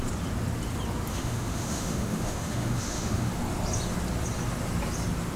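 Guinea pigs munching fresh grass: faint, irregular crunchy nibbling over a steady low background rumble, with a light click near the end.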